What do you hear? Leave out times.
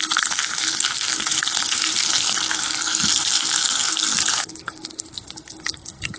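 Seasoned free-range chicken pieces deep-frying in hot oil in a wok, a dense sizzle full of crackles and pops.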